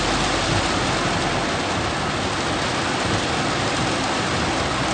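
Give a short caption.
Heavy rain falling on a car's roof and windscreen, heard from inside the car: a loud, steady hiss.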